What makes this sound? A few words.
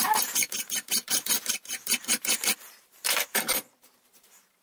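metal file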